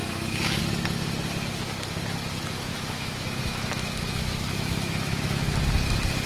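Toyota FJ Cruiser's 4.0-litre V6 engine running at low revs as the truck crawls slowly over rocks, with a brief swell about five and a half seconds in.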